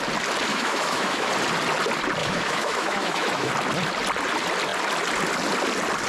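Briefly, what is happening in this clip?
Fast river current rushing and splashing right at the microphone: a loud, steady wash of water with no pauses.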